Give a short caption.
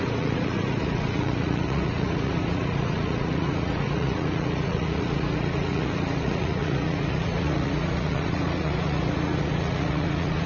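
Mini rice milling machine with its small 6.5 hp engine running steadily, hulling and milling paddy into white rice.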